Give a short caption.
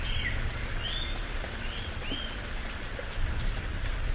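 Steady rain falling on a roof.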